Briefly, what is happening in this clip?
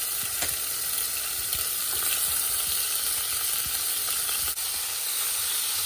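Chunks of beef searing in hot oil in a pan.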